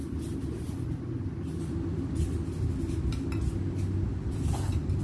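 Metal utensils scraping and clinking against plates and serving dishes, a scatter of short light clinks, over a steady low rumble.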